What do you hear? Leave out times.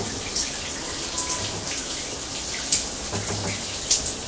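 Siamese cat meowing.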